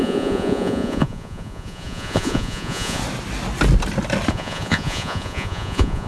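A car's electric window motor whines steadily and cuts off about a second in. Scattered clicks and knocks from handling the car follow.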